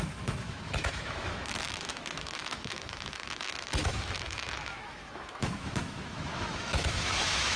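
Aerial firework shells bursting in the sky, about a dozen sharp bangs, often in quick pairs. Near the end a dense crackling fizz as glittering stars crackle after a burst.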